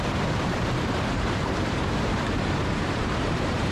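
River water rushing steadily: an even, unbroken hiss of flowing water.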